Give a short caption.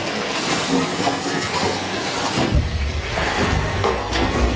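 Big Thunder Mountain Railroad mine-train roller coaster clattering along its track, heard on board.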